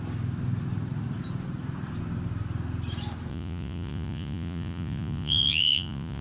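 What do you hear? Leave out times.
Birds chirping in short high calls over a steady low background rumble.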